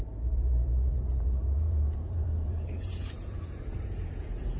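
Low outdoor rumble, loudest for the first two seconds and then easing. A faint hiss joins about three seconds in.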